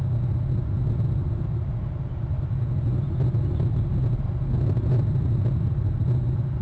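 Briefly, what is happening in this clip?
A steady low rumble.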